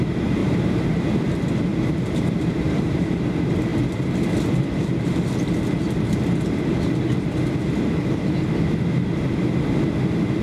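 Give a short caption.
Steady cabin noise of a Boeing 737-8200 on descent: an even roar of engines and rushing air, with a faint steady high tone running through it.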